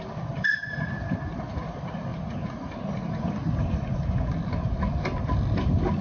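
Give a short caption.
Kerr Stuart Wren 0-4-0 saddle tank steam locomotive and its passenger coaches approaching and passing, with a low rumble and quick clicking of wheels on the track that grow louder as the train nears.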